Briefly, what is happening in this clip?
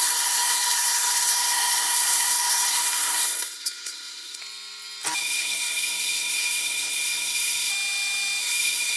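Metal lathe running steadily, its motor and gearing giving a constant whine.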